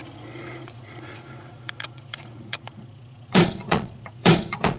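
Bally Medusa pinball coil firing when its driver transistor's tab is grounded with a jumper wire: about five loud clunks in quick succession near the end, after a few light clicks of the wire being put in place, over a steady electrical hum. The coil firing shows that the coil and its wiring are fine.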